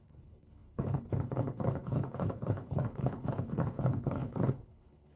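Laptop keyboard being typed on fast, a run of sharp key taps about five or six a second lasting nearly four seconds: keying in a login.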